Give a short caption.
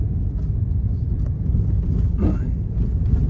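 Steady low rumble inside a moving vehicle's cabin: engine and tyres running on a snow-covered road.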